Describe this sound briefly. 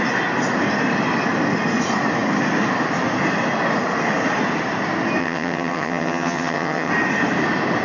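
Florida East Coast Railway freight train's cars rolling steadily past, a continuous rumble of wheels on rail.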